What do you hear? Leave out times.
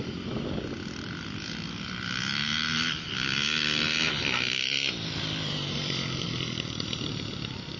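Dirt bike engines revving up and down as the bikes ride laps of a dirt flat track. The pitch rises and falls as they accelerate and pass.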